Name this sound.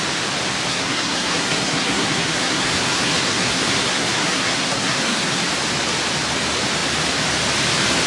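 wind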